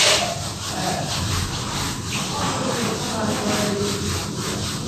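Handheld whiteboard eraser wiping marker writing off a whiteboard in repeated rubbing strokes, the first stroke the loudest.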